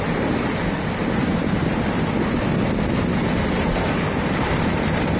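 Sea waves surging and breaking over flat rock slabs, a steady rushing wash, with wind noise on the microphone.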